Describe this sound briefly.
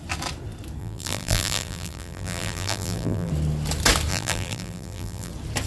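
Hoe chopping into soil.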